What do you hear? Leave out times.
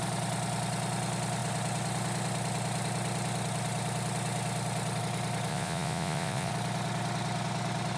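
Detroit Diesel 6V92 two-stroke V6 diesel engine idling steadily, with no revving.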